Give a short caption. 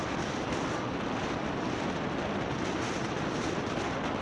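Steady rushing road and wind noise of a moving vehicle, with a low hum that drifts slowly up and down.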